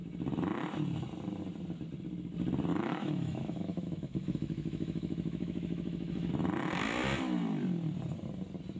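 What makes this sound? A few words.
motorcycle exhaust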